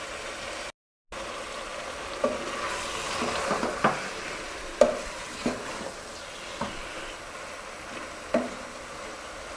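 Wooden spoon stirring sliced round gourd (tinda) and chicken in a pot as they sauté in masala, with a low frying sizzle. The spoon scrapes and knocks against the pot every second or so.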